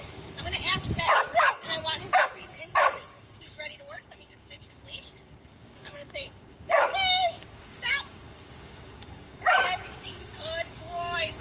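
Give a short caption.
A dog barking.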